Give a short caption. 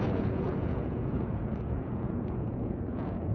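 Jet aircraft that has just passed overhead, its loud roar slowly fading as it flies away.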